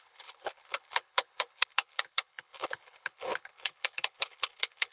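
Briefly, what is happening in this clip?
Hand-tool work.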